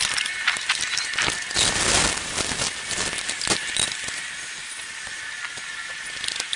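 Boots crunching on gravel and scattered clicks and knocks as a garden hose and a plastic bucket are handled, with a short hiss of water from the hose while the bucket is rinsed out.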